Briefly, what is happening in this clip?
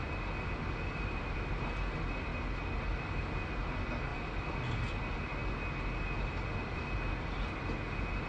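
Steady roar of a commercial kitchen's exhaust hood fans and gas burners, with a faint steady high whine over it. A few light utensil clinks.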